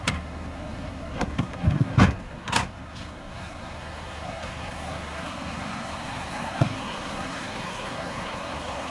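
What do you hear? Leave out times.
Mazda Bongo Friendee's 2.5-litre turbo-diesel engine idling steadily.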